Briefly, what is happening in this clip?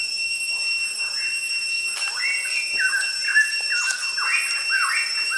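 A steady high-pitched whine.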